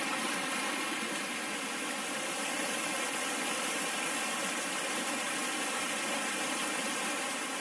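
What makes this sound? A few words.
stream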